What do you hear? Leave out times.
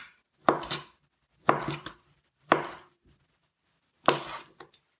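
Kitchen knife dicing smoked tofu on a bamboo cutting board.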